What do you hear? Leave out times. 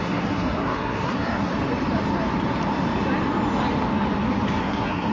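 Outdoor town-square ambience.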